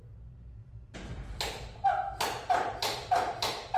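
Footsteps on the spray booth's metal floor grating: a quick run of sharp knocks, about three a second, starting about a second in, some followed by a brief ring.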